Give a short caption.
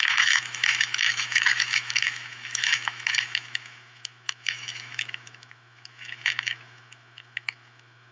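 Rapid sharp clicks and crackles, like small hard pieces clinking.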